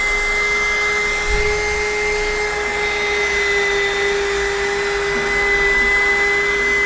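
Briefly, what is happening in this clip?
Mini USB vacuum cleaner running steadily as it sucks up dust: its small fan motor gives a constant high whine over a rush of air.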